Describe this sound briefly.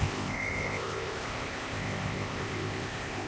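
Heavy rain pouring down onto flooded pavement in a steady, loud hiss.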